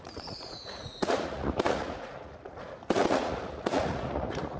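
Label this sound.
fireworks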